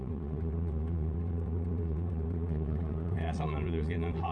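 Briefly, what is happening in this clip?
In-cabin sound of a turbocharged 2002 Hyundai Tiburon's 2.0 L four-cylinder engine under hard track driving.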